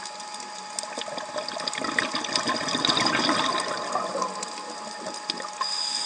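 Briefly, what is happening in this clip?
Scuba diver breathing through a regulator underwater.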